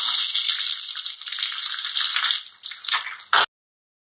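Sliced onions sizzling sharply as they drop into hot oil with cumin seeds, then dying down to a lighter frying hiss. The sound cuts off suddenly near the end.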